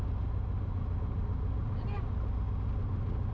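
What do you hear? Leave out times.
Light airplane's piston engine and propeller running steadily at low power, heard inside the cabin as a low drone.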